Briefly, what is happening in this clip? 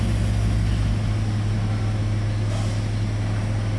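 Teksam SPSM1600 manhole machine running with a steady low hum.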